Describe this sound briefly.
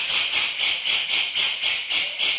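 Grey-cheeked bulbul (cucak jenggot) giving its 'besetan' call.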